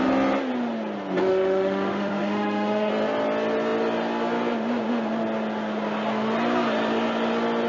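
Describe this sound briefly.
Race car's engine at high revs, heard inside the stripped cabin on track.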